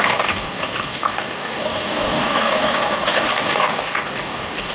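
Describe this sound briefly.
Severin drip coffee maker brewing.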